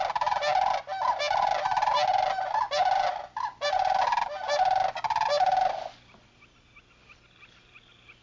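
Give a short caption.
Sandhill cranes calling.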